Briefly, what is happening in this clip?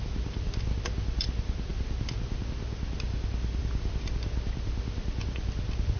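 A small screwdriver working screws out of a Ruger Vaquero revolver's steel frame: scattered faint metal clicks and ticks over a steady low hum.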